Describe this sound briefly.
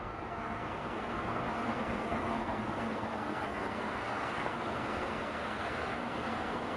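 A JR West 221 series electric multiple-unit train passing at speed: steady rolling noise of wheels on rail, with a faint steady hum.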